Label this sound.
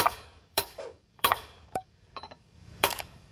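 hammer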